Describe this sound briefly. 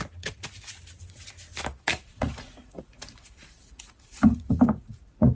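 A deck of tarot cards shuffled by hand: a quick run of crisp card flicks and riffles.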